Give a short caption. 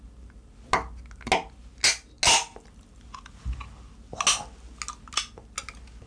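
Aluminium drink can being opened by its pull tab.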